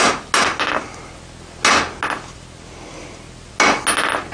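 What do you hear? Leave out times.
Blacksmith's hand hammer striking a hot punch and a red-hot iron bar on the anvil while punching holes.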